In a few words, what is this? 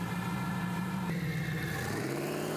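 truck engine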